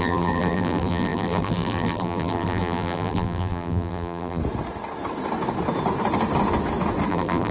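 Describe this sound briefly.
Komatsu D61PX-24 bulldozer's six-cylinder diesel engine running under load as the crawler works broken concrete and brick rubble.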